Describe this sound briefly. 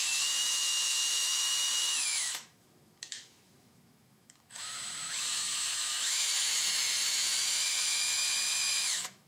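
Cordless drill driving a thread tap, chasing paint-clogged threaded holes in a steel bracket.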